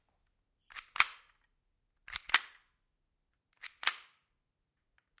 BB gun cocking 2
Pistol cocking : Clicking spring, sliding metal. Recorded on a ZOOM h6 handheld recorder. No processing.
reload, pistol, gun, handgun, OWI, cock